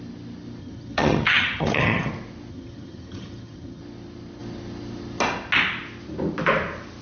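Two pool shots about four seconds apart. Each is the tap of the cue tip, a sharp click of the cue ball on the object ball, then the knock of the ball dropping into a pocket. A low steady hum runs underneath.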